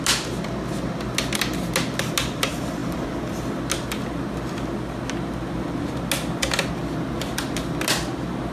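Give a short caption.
Plastic display bezel of an HP 15 laptop being pressed back onto the screen lid, its clips snapping into place in irregular sharp clicks and crackles, like Rice Krispies.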